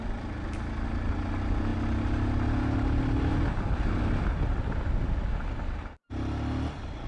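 Motorcycle engine running as the bike rides off, with a heavy low rumble of wind on the microphone. The sound cuts out briefly about five and a half seconds in.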